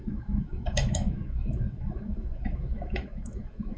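A few light clicks, two close together about a second in and another a little past three seconds, over a low rumble of room noise.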